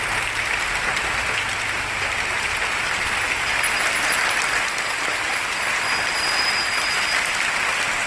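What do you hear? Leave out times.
Heavy rain pouring down steadily: a dense, even hiss that swells slightly and eases again.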